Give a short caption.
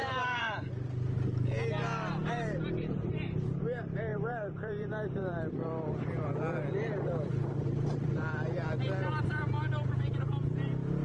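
Engine of an off-road side-by-side UTV running steadily as it drives, its pitch rising a little now and then, with riders' voices shouting over it.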